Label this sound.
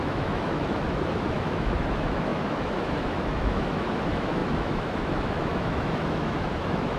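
river rapid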